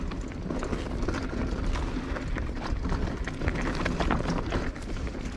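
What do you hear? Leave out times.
Mountain bike ridden fast over a rough dirt trail: tyres crunching over soil and stones, with constant rattles and knocks from the bike over bumps and a heavy low rumble of wind on the microphone.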